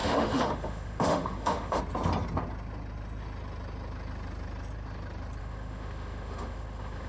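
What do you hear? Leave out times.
Truck-mounted hydraulic crane's engine running steadily with a low hum, while it holds the steel drilling rig.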